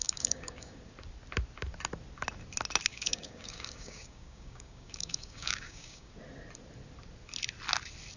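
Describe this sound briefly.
Close-miked scratching and brushing: dense crackly clicks and soft swishing strokes.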